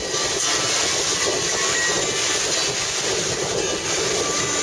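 Wind blowing across the microphone over breaking sea surf: a steady, dense rushing noise with no rhythm.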